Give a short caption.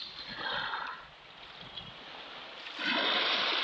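Small waves breaking and washing up a pebble beach, coming as separate swells with a hiss between them.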